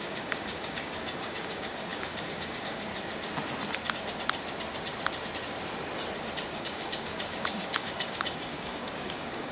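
Grooming shears snipping a Pomeranian's fluffy coat in a quick, steady run of light snips, several a second, with a short break about five seconds in.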